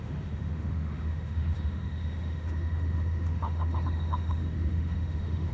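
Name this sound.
chicken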